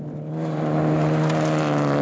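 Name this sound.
rally car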